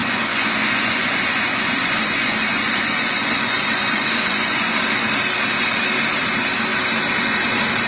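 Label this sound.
food processor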